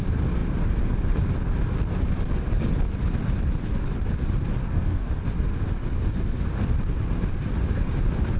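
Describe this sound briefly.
Steady, loud rush of wind and road noise from riding a maxi-scooter at highway speed, a dense low rumble without letup.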